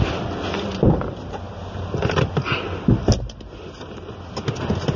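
Scattered knocks, clicks and rustling from someone moving about in a pickup's cab and handling a loose plastic trim piece, with one sharper knock about a second in.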